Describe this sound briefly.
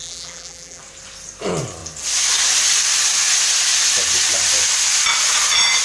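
Chopped aromatics sizzling in hot oil in an aluminium wok, with a metal spatula scraping and clinking as they are stirred.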